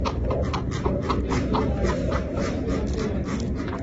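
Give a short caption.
Chinchilla chewing banana.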